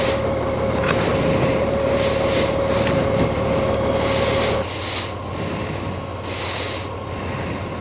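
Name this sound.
motorcycle engine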